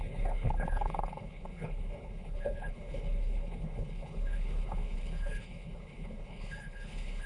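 Wind buffeting the microphone over a steady rush of water along the hull of a Farr 40 racing yacht under sail.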